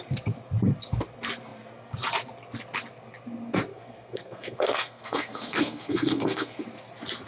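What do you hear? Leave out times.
Hands handling a sealed cardboard trading-card box and stripping off its outer wrapper: an irregular string of short rustles, taps and knocks, with a few low thumps as the box is set down against the table.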